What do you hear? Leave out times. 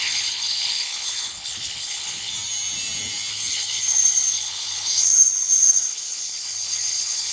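Electric hand drills running with a steady high-pitched whine and grinding noise as they work into the steel-faced EPS sandwich panels.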